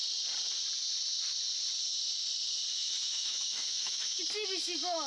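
A steady, high-pitched chorus of insects shrilling, with a few faint clicks. A person's voice comes in near the end.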